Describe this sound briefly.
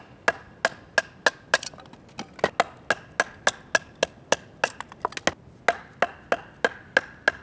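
ESEE-5 fixed-blade knife being batoned through a stick of firewood.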